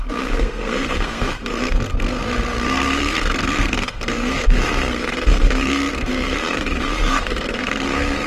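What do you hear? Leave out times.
Dirt bike engine under way, its revs rising and falling constantly as the throttle is worked, heard from the rider's helmet with a heavy low wind rumble on the microphone. Scattered knocks and rattles come from the bike over rough ground.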